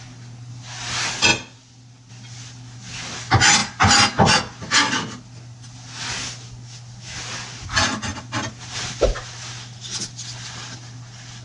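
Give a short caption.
Kitchen knife slicing vegetables on a cutting board.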